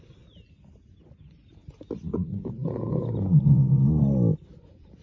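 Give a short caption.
Lion calling.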